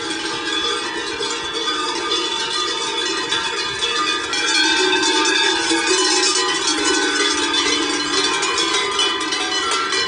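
Many cowbells on a herd of cattle ringing and clanging together at several different pitches as the cows move about. The bells have just been put on for the drive up to the summer alp pasture.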